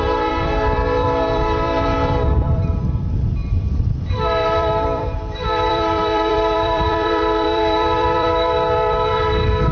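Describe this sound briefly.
Canadian National diesel locomotive's air horn sounding four long chord blasts as the train approaches.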